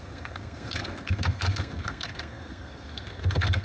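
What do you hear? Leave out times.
Typing on a Logitech computer keyboard: three short runs of key clicks as a password is entered.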